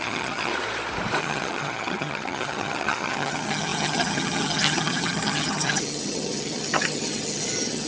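Small waves lapping against lakeshore rocks, then water pouring in a trickling stream into an aluminium mess tin on a camp stove. A thin, steady high hiss joins about five and a half seconds in.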